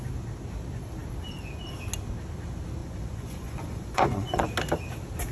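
A sharp hard clack about three and a half seconds in, followed by a quick run of lighter clicks and knocks: tools and a removed ignition coil being handled and set down in an engine bay, over a steady low hum.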